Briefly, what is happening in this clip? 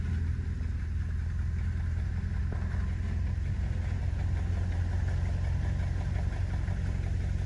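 Belt-driven wheat thresher running steadily: a continuous low hum with a rushing noise over it.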